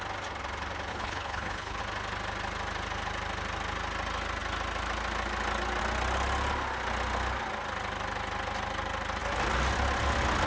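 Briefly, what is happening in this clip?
Battery-powered homemade model tractor loader running on its 12-volt 775 DC motor, a steady mechanical drone with a low rumble as the loader works sand.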